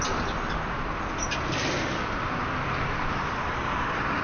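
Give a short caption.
Road traffic passing.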